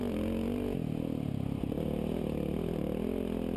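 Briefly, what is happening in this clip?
Dirt bike engine heard from onboard while riding a motocross track, its pitch rising and falling as the throttle opens and closes over the ruts and bumps.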